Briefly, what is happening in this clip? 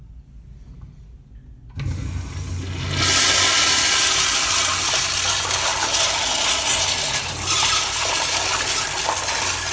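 Sloan flushometer valve flushing a Crane Plumbing toilet.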